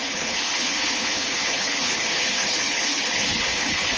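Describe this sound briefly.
Steam locomotive Battle of Britain class No. 34081, an unrebuilt Bulleid Pacific, hissing loudly with escaping steam.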